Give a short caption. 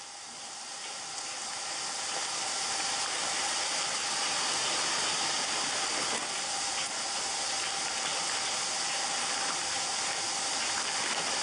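Rotating konpeito pan machinery running steadily.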